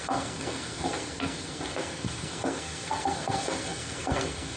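Chopped onions sizzling in a little oil in a non-stick kadai as a spatula stirs and scrapes them around the pan in irregular strokes, the onions being sautéed until soft.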